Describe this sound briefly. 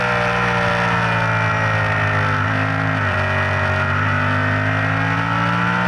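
Yamaha YZF-R1's crossplane inline-four heard onboard at race pace.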